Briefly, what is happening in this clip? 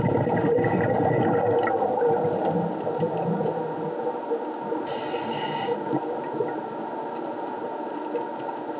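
A scuba diver breathing through a regulator underwater.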